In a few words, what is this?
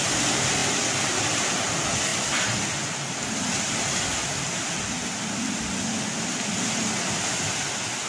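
wind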